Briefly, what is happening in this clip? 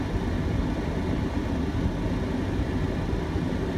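Steady flight-deck noise of a Boeing 737-700 in flight on approach: a constant rushing drone with a low hum, unchanging throughout.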